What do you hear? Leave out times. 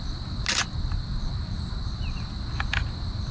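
DSLR (Canon Rebel T7i) shutter firing.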